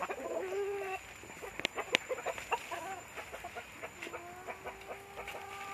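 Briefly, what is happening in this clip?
Domestic chickens clucking in quick runs of short notes, with a couple of longer, drawn-out calls.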